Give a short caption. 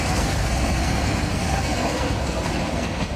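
Freight train of covered box wagons passing close by at high speed, a loud steady noise of wheels on the rails.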